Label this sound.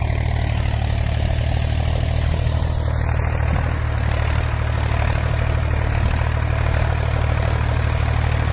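tractor engine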